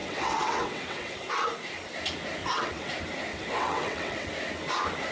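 A man breathing hard through a set of pull-ups: forceful breaths in and out, about one a second, some as sharp puffs and some as longer whooshes.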